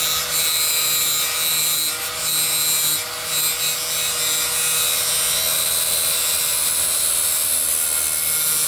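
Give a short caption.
Electric angle grinder running with a steady whine, its disc grinding against the steel heads of bolts to round them off so a wrench can't grip them.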